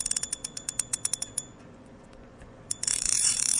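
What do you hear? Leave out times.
Fishing reel's clicking drag: a fast ratcheting buzz.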